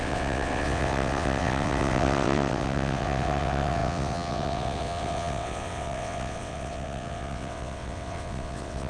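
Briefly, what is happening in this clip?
LS tractor's diesel engine working under load as it pulls a mounted moldboard plough through the soil.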